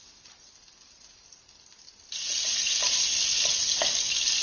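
Melted butter and cooking oil sizzling in a nonstick wok, faint at first and then loud and steady from about two seconds in, with a few short scrapes and knocks of a wooden spatula stirring the fat.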